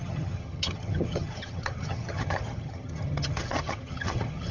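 Close eating and handling sounds: a woven bamboo sticky-rice basket being handled and rice pulled from it, with sharp clicks and taps, and chewing. Under it runs a steady low drone from a distant engine.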